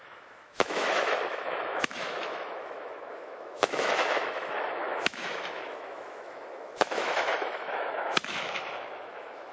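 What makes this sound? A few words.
fireworks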